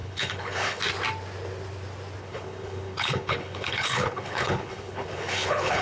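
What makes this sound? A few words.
rifle handling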